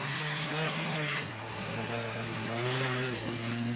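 Off-road race buggy's engine running hard as it drives across the paddock. The engine note drops in pitch about one and a half seconds in as the revs fall, climbs briefly near three seconds, then drops again.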